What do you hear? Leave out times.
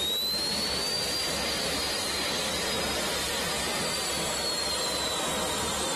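KAI FA-50 jets' F404 turbofan engines running at taxi power.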